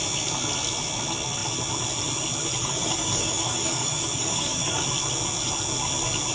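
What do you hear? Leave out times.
Steady sound of water running in a degassing and microbubble circulation system: a thin stream falls from a tube into a water-filled tank while the circulation pump runs, with steady high tones over it.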